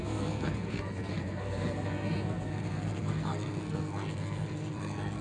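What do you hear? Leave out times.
Mini stock race car engine running at low, steady revs as the car rolls slowly along the dirt track, with crowd voices chattering over it.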